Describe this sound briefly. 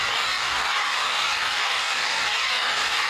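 USATC S160 2-8-0 steam locomotive working a train, a steady hiss of steam and exhaust that slowly grows louder as it comes closer.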